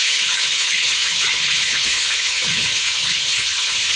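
Chicken pieces frying in hot oil: a steady, even sizzle.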